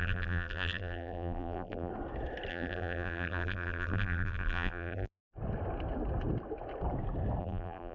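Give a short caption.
Muffled underwater sound from an action camera held just below the surface: water sloshing and gurgling around the camera housing, with a few dull knocks.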